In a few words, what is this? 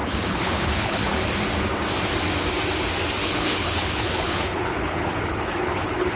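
spray gun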